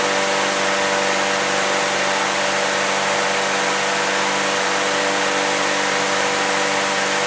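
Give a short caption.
Steady hiss with a constant hum of several tones under it, unchanging throughout, with no other events.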